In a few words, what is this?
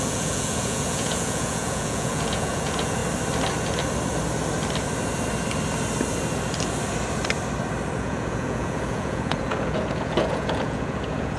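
freight train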